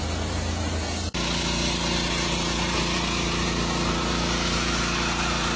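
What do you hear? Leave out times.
High-pressure jet washer running: a steady machine drone under the hiss of water spraying.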